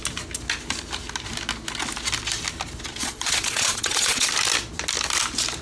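Rummaging through paint bottles: quick clicks, knocks and rustles as plastic bottles are picked up and shifted about, busiest from about three seconds in until near the end.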